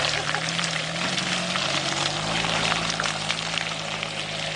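Engine of a canvas-topped UAZ off-roader pulling steadily under load as it crawls up a muddy rutted slope, its note rising slightly about halfway. A constant crackling hiss runs with it from the tyres working through the mud.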